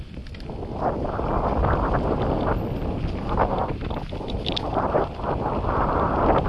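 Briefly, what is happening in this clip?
Wind buffeting the camera microphone and tyres rumbling over a dirt forest trail as an electric mountain bike is ridden, with scattered clicks and rattles from the bike over bumps.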